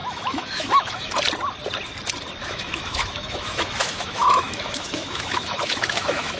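Wildebeest and zebras drinking at a river's edge: water trickling and splashing, with scattered clicks and a few short chirps, the clearest about halfway through.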